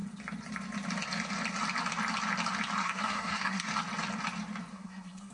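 Audience applauding, a dense crackle of many hands that builds about half a second in and thins near the end, heard through a television's speaker over a steady low hum.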